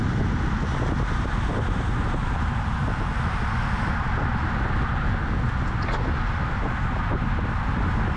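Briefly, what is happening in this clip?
Wind rushing over the microphone of a camera carried on a road bicycle at racing speed: a steady, loud rush with a deep rumble underneath.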